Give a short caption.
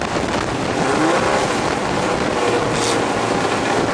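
Racing car's engine at high revs heard onboard, mixed with heavy wind rush on the microphone.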